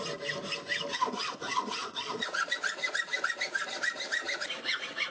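Hacksaw cutting through elk antler in rapid, even back-and-forth strokes, the blade rasping on the hard antler.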